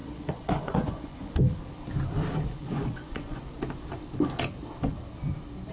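Scattered light knocks and clinks of kitchenware being handled, about half a dozen short hits spread over several seconds.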